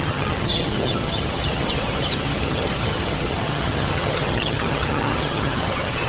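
Outdoor ambience: a steady low rumble and hiss, with a few short, high bird chirps scattered through.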